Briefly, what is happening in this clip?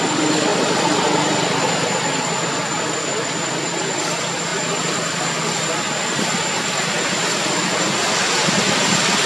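Steady background hiss with a thin, faint high whine.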